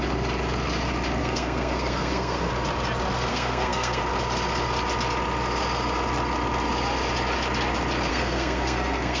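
Placer gravel wash plant running: a steady mechanical drone from its engines and conveyor, with a constant high whine on top.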